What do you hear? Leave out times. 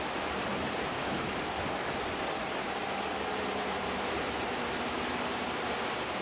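Cabin noise on the lower deck of a moving Alexander Dennis Enviro 400 double-decker bus: a steady rushing of road and air-conditioning noise, with faint engine and drivetrain tones that rise and fall as the bus changes speed.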